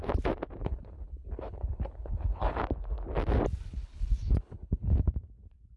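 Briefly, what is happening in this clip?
Wind buffeting the microphone.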